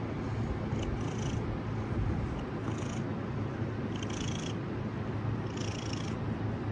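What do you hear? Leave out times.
Domestic cat purring steadily and deeply while being scratched under the chin, the purr swelling and easing gently with its breathing.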